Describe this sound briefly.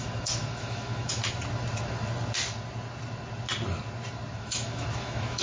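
Crab leg shell being snapped and picked apart by hand.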